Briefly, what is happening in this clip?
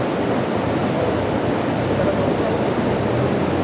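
Stream water rushing in a steady, even flow.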